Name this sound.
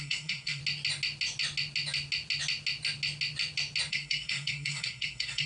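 watch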